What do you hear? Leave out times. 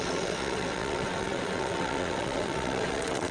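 Train restroom fixtures in turn.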